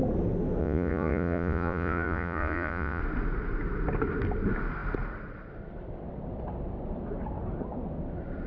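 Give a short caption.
Splashing into a river pool.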